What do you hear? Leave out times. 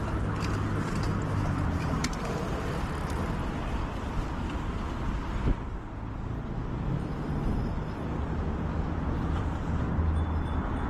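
Steady city road traffic heard from a moving bicycle: cars passing close by, their engine hum rising and falling as they go, over a constant rush of tyre and road noise.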